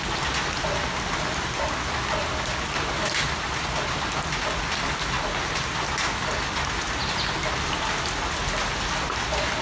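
Light, steady rain falling on leaves and the ground, with scattered sharp drips and drops.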